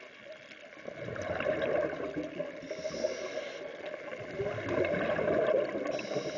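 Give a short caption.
Scuba breathing through a regulator underwater.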